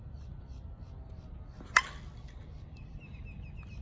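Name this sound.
softball bat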